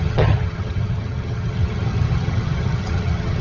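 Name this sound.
firework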